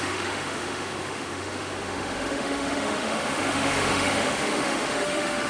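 Steady low engine drone over a background wash of sea noise.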